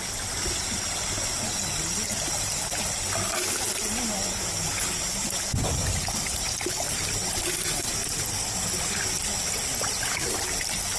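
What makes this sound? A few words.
trickling water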